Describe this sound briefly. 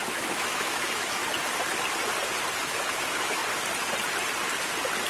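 Small mountain creek cascading in thin streams over mossy rocks: a steady rush and splash of running water.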